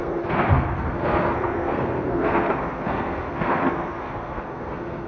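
Repeated distant gunshots, a string of cracks about every half second, each trailing off in an echo.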